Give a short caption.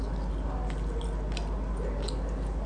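A person chewing a piece of KFC Golden Butter Cereal fried chicken close to a clip-on microphone: soft, scattered crunches and clicks from the mouth and fingers, over a steady low hum.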